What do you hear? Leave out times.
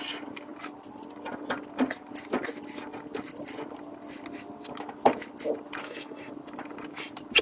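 Irregular metallic clicks and clinks of the large rear-axle hub nut on a 1986 GMC Sierra 3500 dually being run back onto the spindle threads and snugged down.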